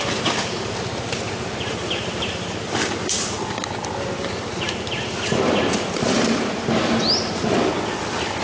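Outdoor ambience with a faint steady insect hum, a few sharp clicks, and a stretch of rustling and scuffing about five and a half seconds in, with one short rising chirp.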